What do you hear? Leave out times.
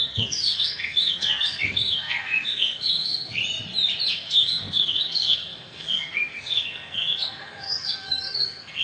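Birds chirping.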